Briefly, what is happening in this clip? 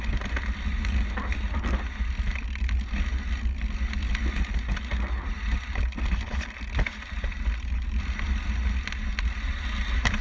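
Wind buffeting a mountain bike rider's action-camera microphone during a fast singletrack descent, a constant heavy rumble, with the bike clattering and knocking over the rough trail throughout.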